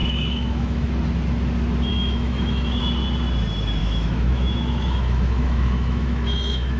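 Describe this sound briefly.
A heavy engine running steadily.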